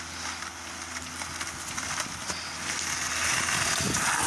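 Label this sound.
skateboard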